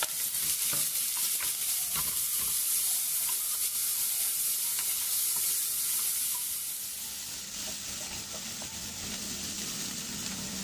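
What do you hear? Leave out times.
Chopped onion and green pepper sizzling in olive oil in a nonstick frying pan over high heat, stirred with a spatula that scrapes and ticks lightly against the pan.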